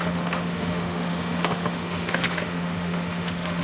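HP laser printer printing a page: a steady motor hum with scattered sharp clicks as the sheet feeds through.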